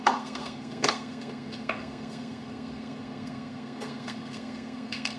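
A few light clicks and knocks of kitchen containers and utensils being handled on a counter, over a steady low hum.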